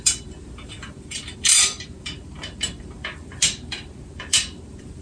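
Light clicks and taps of a drawer dresser's white frame pieces being handled and fitted together, with one louder scraping knock about two seconds in and two sharper clicks later on.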